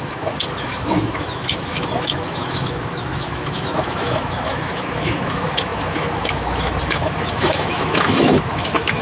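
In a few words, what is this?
eating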